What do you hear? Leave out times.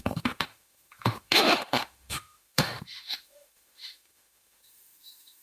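Knife scraping chopped boiled chicken liver and gizzard pieces off a plastic cutting board into a plastic container: a quick run of knocks and soft thuds with a longer scrape.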